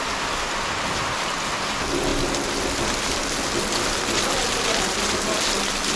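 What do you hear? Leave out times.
Steady rain with rainwater running off, an even hiss.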